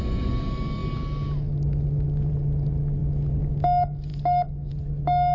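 A boat's horn sounds three times, two short blasts and one longer one: the signal that the fishing time is over. Under it the boat's engine runs with a steady low hum that sets in about a second in.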